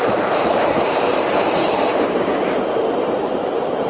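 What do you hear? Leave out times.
Electric model trains running on the layout track, with a continuous rumble and clatter of wheels on rails and a faint motor whine.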